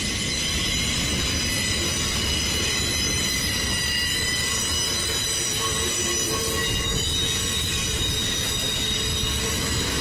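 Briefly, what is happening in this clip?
Freight cars of a slow-moving freight train rolling past, their steel wheels squealing against the rails over a low rumble.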